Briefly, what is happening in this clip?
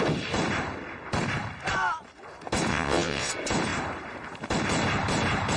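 Gunfire in a battle.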